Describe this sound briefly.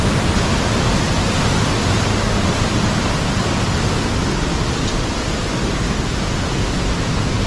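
Steady rushing of waterfalls and creek water through a rock gorge, an even hiss with no break.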